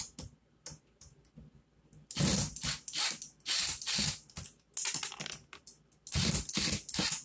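Kobalt 24V cordless impact driver backing out cabinet-door hinge screws, run in short trigger bursts with a rattling whir. A few light clicks come first, then one run of bursts about two seconds in and another about six seconds in.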